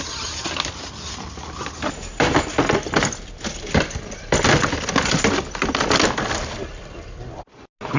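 RC scale crawler truck tumbling down a rock slab, its body knocking and clattering against the stone in a quick irregular series of hits.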